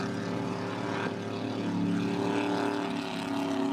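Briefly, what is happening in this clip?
Engines of offshore racing powerboats running at speed, a steady multi-tone drone that wavers slightly in pitch over a wash of noise, cutting in suddenly.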